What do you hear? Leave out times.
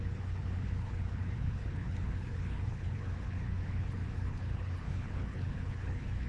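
Steady low engine rumble, heard from inside a car cabin.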